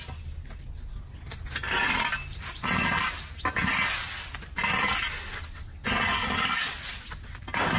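A leaf rake scraping and dragging dry fallen leaves across a concrete pavement in about six quick strokes, starting about a second in.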